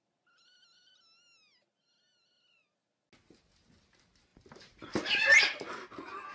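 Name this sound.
cat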